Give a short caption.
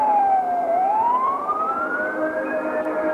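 A siren wailing.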